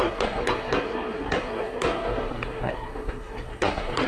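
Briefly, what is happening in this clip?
Fireworks going off.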